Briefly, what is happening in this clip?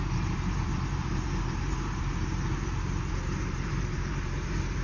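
Steady low mechanical hum with a rumble, like a machine running continuously.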